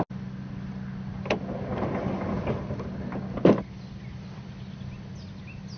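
A pickup truck-bed storage drawer pulled out: a knock, a rumbling slide lasting about two seconds, then a loud thump as it reaches its stop. Short bird chirps follow near the end, over a steady low hum.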